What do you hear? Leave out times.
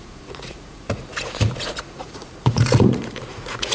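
Handling noise: irregular bumps and rustles as football boots are turned over and moved about on a nylon drawstring bag, with a few low thuds.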